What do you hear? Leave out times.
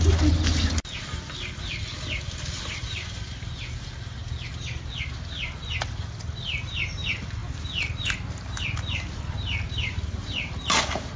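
Outdoor ambience with a bird calling over and over in quick runs of short, falling chirps, under a steady low hum. A few sharp clicks stand out.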